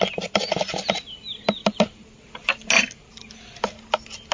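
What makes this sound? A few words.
plastic wrapper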